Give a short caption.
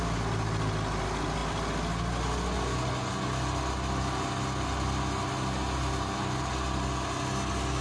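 1952 Ford 8N's four-cylinder flathead engine running a McCormick-Deering No. 5 silo filler as it chops corn stalks. The engine's pitch rises and falls over and over for most of the time.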